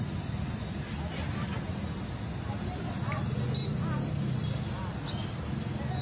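Street ambience: a steady low traffic rumble with voices in the background.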